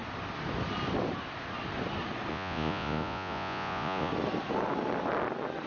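Diesel engine of a 1982 MCI MC-9 intercity coach running as the bus drives past, with a faint whine that slides slowly down in pitch midway, and wind buffeting the microphone.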